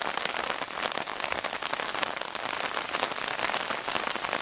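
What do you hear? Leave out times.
Torrential rain pouring down steadily: a dense, even hiss of countless drops striking, without a break.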